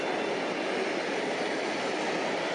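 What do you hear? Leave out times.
Steady jet engine noise of a twin-engine narrow-body airliner on final approach, flaring and touching down on the runway.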